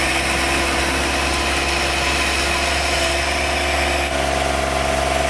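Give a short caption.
Iseki Frontier 323 rice combine harvester's diesel engine running steadily. Its note steps a little a few times.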